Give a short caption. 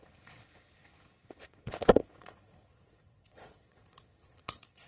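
Handling noises while working on a hedge trimmer's spark plug: irregular clicks and knocks of a spark plug socket, ratchet and plastic parts.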